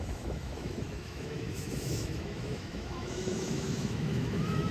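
Kintetsu 2444-series electric train running past the platform: a steady low rumble of wheels on rail, with a thin steady whine from about one and a half seconds in. A short wheel squeal comes near the end.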